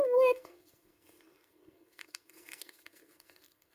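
A child's high-pitched voice, briefly at the very start, then quiet with a few faint paper rustles and clicks about two seconds in.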